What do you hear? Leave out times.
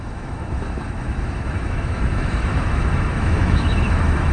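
Kayak on open water.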